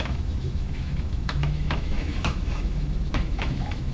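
A handful of light, sharp clicks and taps as a throwing peg is handled and pressed into the slot of a carbon fibre glider wing tip, over a low steady hum.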